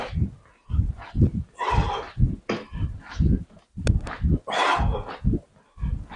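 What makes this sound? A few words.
breathing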